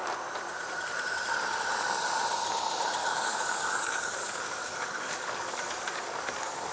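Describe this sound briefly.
G scale live steam locomotive hauling wagons along garden track: a steady run of small wheel clicks over the rail joints.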